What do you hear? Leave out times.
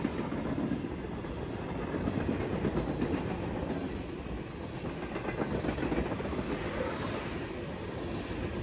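Freight train cars (tank cars, boxcars and gondolas) rolling past.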